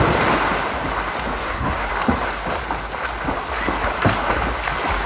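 Pool water splashing and churning: a steady rushing wash with many small sharp splashes, which starts suddenly at the outset and carries on at an even level.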